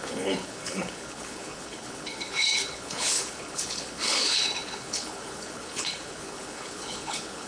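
Chopsticks and a fork clinking against ceramic bowls, a few separate light clinks with a brief ring, and a noisy slurp of noodles about four and a half seconds in.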